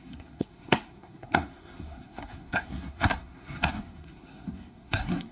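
Irregular knocks, clicks and scraping of wooden boards and hinges as a homemade worktop extension is lifted up and propped with a brace underneath.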